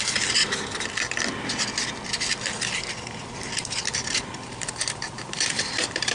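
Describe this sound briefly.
Die-cut cardstock being handled and folded, its tabs pushed into slots: irregular light rustling, scraping and small clicks of paper.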